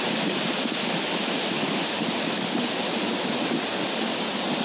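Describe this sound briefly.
River water rushing steadily: a constant, unbroken hiss.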